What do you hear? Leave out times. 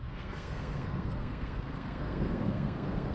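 Motorcycle riding sound: the Yamaha XTZ 250's single-cylinder engine running under wind and road noise.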